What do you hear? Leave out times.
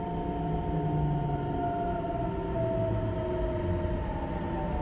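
Keikyu 1500-series electric train heard from inside a motor car.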